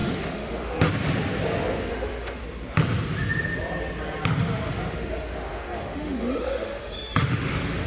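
Basketballs bouncing on a hardwood gym floor: four sharp, echoing thumps spread over a few seconds.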